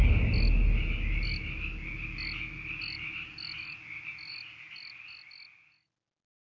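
Chirping ambience of insects and frogs: a steady high buzz with short high chirps about twice a second over a low rumble, fading out and ending about five and a half seconds in.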